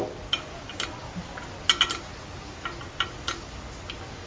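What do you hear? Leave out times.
Pump oil can clicking as its trigger is worked, squirting oil onto the engine's push rods: a string of sharp, irregular clicks, some in quick pairs.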